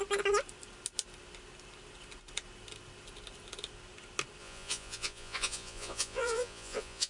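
Scattered light clicks and taps of a small screwdriver and screws against the plastic underside of an HP Pavilion dv6 laptop as the hard-drive cover screws are undone.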